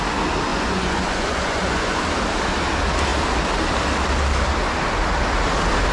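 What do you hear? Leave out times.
A shallow, stony river running over a riffle: a steady rush of flowing water.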